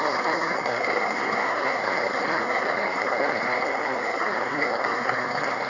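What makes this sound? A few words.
fire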